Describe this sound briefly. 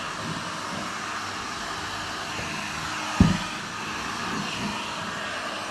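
Handheld Parkside heat gun blowing hot air steadily over a thick acrylic sheet to soften it for bending: an even rushing blow with a low hum underneath.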